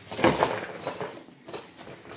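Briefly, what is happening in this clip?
Rigid clear plastic clamshell packaging crackling and clattering as it is pried apart by hand, with the steel frame of a .22 rimfire resetting target knocking against it as it is pulled out. The crackles and knocks come irregularly, several of them loud.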